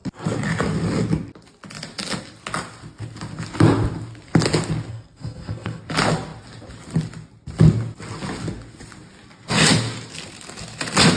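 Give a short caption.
A taped cardboard shipping box being opened by hand: a long series of separate rips, crinkles and knocks from packing tape and cardboard flaps, with dull thumps as the box is handled.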